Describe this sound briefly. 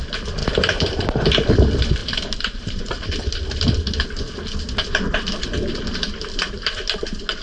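Underwater ambient sound heard by a submerged camera: a dense, irregular crackle of clicks over a low rumble of moving water.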